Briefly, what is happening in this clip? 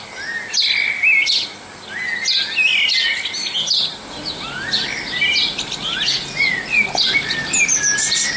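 Small garden birds chirping and twittering. A dense stream of short, high chirps and quick warbling phrases from several birds overlaps throughout.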